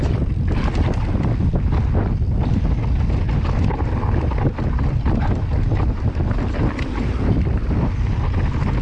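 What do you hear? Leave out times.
Wind rushing over the microphone with the rattle and crunch of a mountain bike descending a dry dirt trail: tyres on loose dirt and small, frequent knocks from the bike over bumps.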